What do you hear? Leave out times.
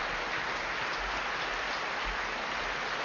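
Large concert-hall audience applauding: even, steady clapping with no change in level.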